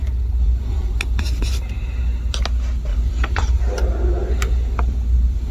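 A quiet room with a steady low hum and a few scattered faint clicks.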